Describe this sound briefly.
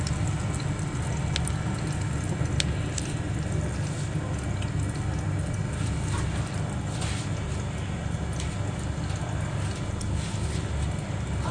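Battery-powered turtle bath-fountain toy running in a basin of water: its small pump motor hums steadily while the jet it sprays up splashes and drips back into the water.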